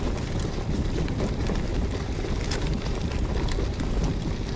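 Wind rushing over the microphone and the rolling noise of a gravel bike's tyres on a forest track, with scattered small ticks.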